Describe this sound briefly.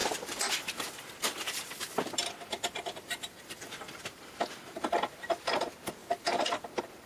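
Irregular metallic clicks, taps and clanks of steel pipe fittings being handled and set in a bench vise.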